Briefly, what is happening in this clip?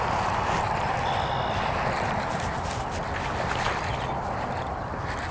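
Fishing reel being cranked steadily to bring in a small hooked bass, a continuous whirring retrieve with a few faint clicks.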